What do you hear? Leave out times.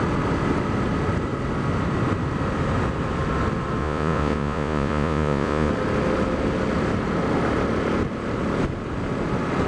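Honda CRF250L's single-cylinder four-stroke engine running at a steady road cruise under heavy wind rush, heard from a helmet-mounted camera.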